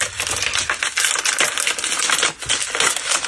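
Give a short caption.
Wrapping on a small gift package crinkling and tearing as it is pulled open by hand. It goes as a dense run of irregular crackles with a few sharper rips.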